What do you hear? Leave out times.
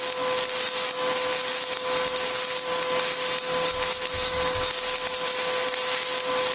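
Pulse stick welding arc crackling and hissing continuously as electrodes are run on steel plate.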